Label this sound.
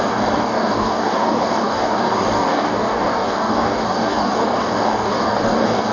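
quadcopter drone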